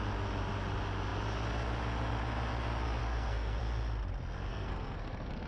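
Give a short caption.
Paramotor engine and propeller running steadily at power.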